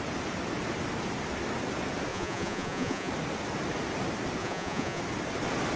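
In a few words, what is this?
ambient noise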